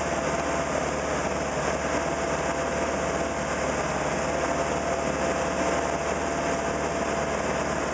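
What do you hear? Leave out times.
Bayliner 175 speedboat's sterndrive engine running under way at cruising speed over the steady rush of churning water and wake.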